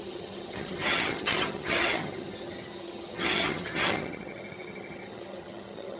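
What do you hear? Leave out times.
SMT pick-and-place machine running: a steady machine hum under short bursts of noise, often in pairs and irregularly spaced, as the placement head moves and sets components on the circuit board.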